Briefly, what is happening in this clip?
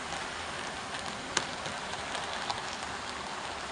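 Model train running past on the track: a model Class 37 diesel hauling a coach and nuclear flask wagons, a steady rolling rush with a few sharp clicks.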